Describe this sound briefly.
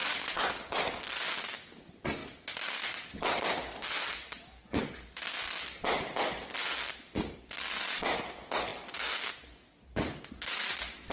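Consumer fireworks going off in quick, irregular succession.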